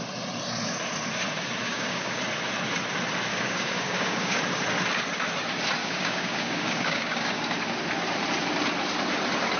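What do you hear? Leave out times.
New Holland TC57 combine harvester running while it cuts soybeans, growing steadily louder and brighter as it comes right up close, with the steady clatter of its header.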